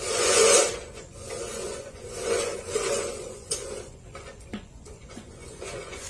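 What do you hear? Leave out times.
Steel rebar rods clinking and scraping as they are slid over concrete and through a cut-off saw's vise.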